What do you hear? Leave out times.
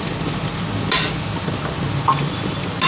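A metal spoon clinks against a plate and an enamel pot as chickpeas are scooped into the sauce.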